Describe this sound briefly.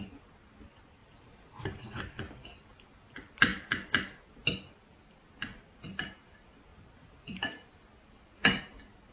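Knife and fork clinking against a plate while cutting and picking up food: about a dozen light, irregular clinks, several with a brief ring.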